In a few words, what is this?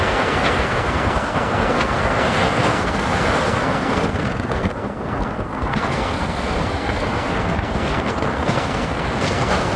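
motorcycle wind noise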